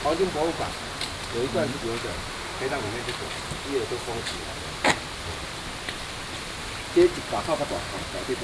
樹梅坪古道, 新北市瑞芳區 - Entrance to the ancient trail
Entrance to the ancient trail
Sonu PCM D100 XY
Ruifang District, New Taipei City, Taiwan, November 2018